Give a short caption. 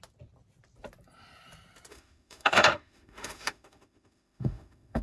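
Cookware and utensils being handled.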